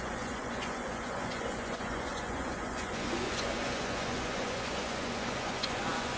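Heavy rain pouring down, a steady even hiss with a few faint sharp ticks, growing brighter a little after two and a half seconds in.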